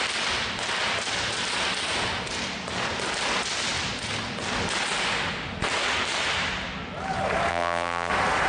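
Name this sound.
whip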